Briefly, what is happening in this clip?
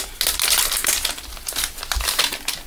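Plastic wrapper of a football trading card pack crinkling as gloved hands pull it open and slide the cards out.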